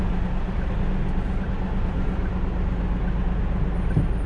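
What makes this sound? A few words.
truck reversing alarm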